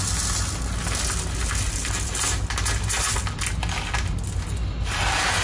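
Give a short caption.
Kitchen handling sounds during food preparation: scattered clicks, clinks and rustling.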